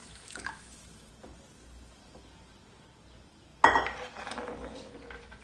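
Milk pouring into a metal pan while a steel spoon clinks and scrapes against the pan as it is stirred, with louder scraping and clinking starting suddenly about three and a half seconds in.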